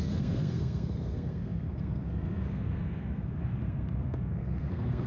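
Distant dirt bike engines droning steadily from the surrounding motocross tracks, heard as a low, even rumble.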